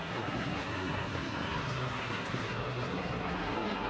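Street traffic: a loud, steady rush of noise with the low hum of vehicle engines running close by.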